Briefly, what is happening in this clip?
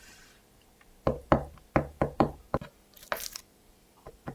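Irregular knocks and taps of kitchen utensils on a cutting board or counter, coming in small clusters.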